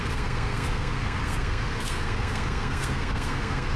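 A steady low rumble throughout, with faint short scratches of a cheap plastic comb dragged through printing ink on a plexiglass plate, about two strokes a second.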